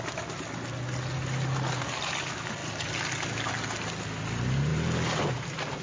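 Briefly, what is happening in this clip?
Toyota FJ Cruiser's V6 engine revving up and down over and over as it drives through deep mud ruts, with mud and water churning under the tyres.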